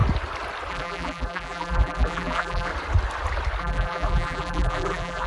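Steady rush of flowing river water, with irregular low wind rumbles on the microphone that are strongest just at the start.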